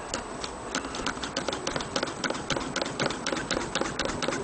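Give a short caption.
Antique Willcox & Gibbs chain-stitch sewing machine stitching through fabric.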